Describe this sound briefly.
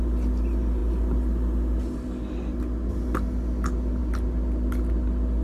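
Hands squeezing and poking soft pink slime, making scattered small clicks and pops, over a steady low hum.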